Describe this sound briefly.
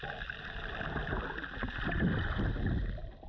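Water sloshing and gurgling around a submerged camera, muffled as heard underwater, with an irregular surging low rumble from the water moving as the swimmer goes along.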